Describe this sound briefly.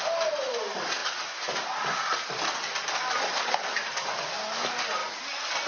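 Many small electric RC banger cars running on a carpet track, with frequent clicks and knocks as they hit each other and the barriers. Indistinct chatter from people in the room runs underneath.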